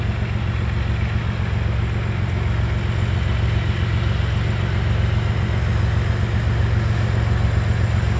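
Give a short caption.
Diesel engines of BNSF freight locomotives heading an oil train, running steadily with a deep hum that grows louder as the train approaches.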